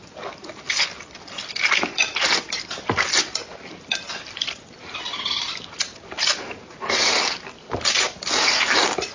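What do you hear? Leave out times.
A man loudly slurping Northeastern Chinese cold noodles in broth off chopsticks, in many short noisy slurps with brief pauses between.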